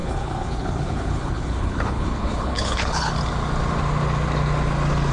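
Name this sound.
motorcycle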